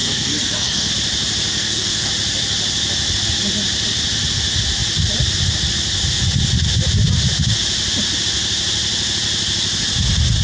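Steady high-pitched drone of insects in forest. Brief low rumbles come in a little past the middle and again near the end.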